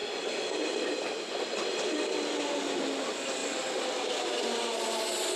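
A three-car JNR 115 series electric train moving along the platform, its wheels clicking over the rail joints, with short squealing tones coming and going over a steady running rumble.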